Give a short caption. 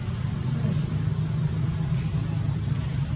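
Steady outdoor background: a continuous low rumble under a thin, unbroken high-pitched insect drone.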